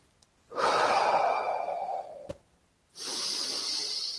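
A person breathing deeply while standing still to recover after a bouncing warm-up: two slow, faint breaths of about a second and a half each, with a faint click between them.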